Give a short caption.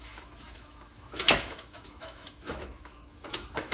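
Scattered metal clanks and knocks from a screw-type jack being set and adjusted under a car's front subframe.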